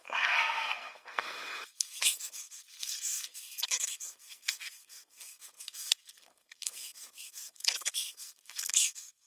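Gloved hands handling the battery and its connector in a Sur-Ron Light Bee electric dirt bike's battery bay: a brief rustle at the start, then a run of faint, irregular clicks and scrapes of plastic and metal parts.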